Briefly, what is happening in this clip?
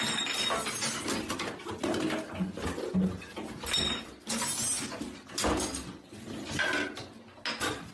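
Repeated crashing and clattering of hard objects, coming in loud bursts with quieter lulls between.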